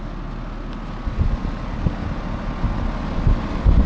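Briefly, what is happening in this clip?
Ruud Endeavor heat pump outdoor unit running, with a steady low hum and a faint steady tone.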